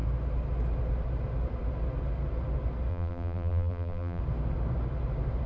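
Car driving along, heard from inside the cabin: a steady, low road and engine noise that runs unbroken.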